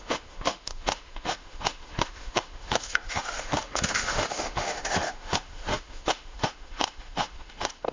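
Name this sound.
ice crunching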